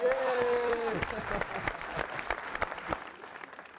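Studio audience applauding, with a drawn-out exclamation from a voice over the first second or so. The clapping thins out toward the end.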